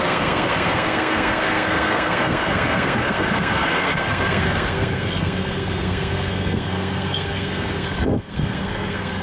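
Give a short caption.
A tractor's six-cylinder diesel pulling an eight-row potato planter through the field: a steady engine drone under a loud, constant metallic clatter and rattle from the planter.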